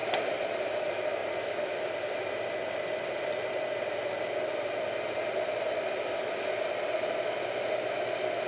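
A steady mechanical whir and hum with a hiss, with one light click about half a second in.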